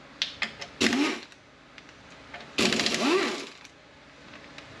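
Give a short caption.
Cordless power tool running in a dozen or more short bursts, each a brief rising whir, as it backs out the oil pan bolts on an AX4N automatic transaxle.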